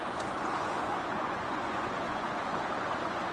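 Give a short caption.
Fast, shallow river rushing steadily over stones, an even wash of white-water noise, with a couple of faint clicks.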